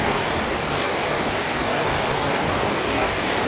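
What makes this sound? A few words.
rain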